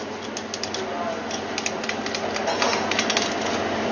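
Knife cutting a skipjack tuna on a plastic cutting board: a run of small clicks and scrapes as the blade works along the fish's bones, in two clusters, over steady background noise.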